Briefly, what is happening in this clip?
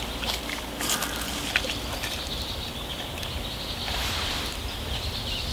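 A hinged wire grill basket is handled on a wooden board.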